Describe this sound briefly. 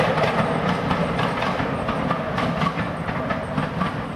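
A GWR pannier tank steam locomotive and its coaches passing, the wheels clicking rapidly over the rail joints.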